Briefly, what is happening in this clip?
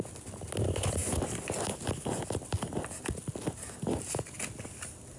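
Crayon drawing on paper laid on a wooden tabletop.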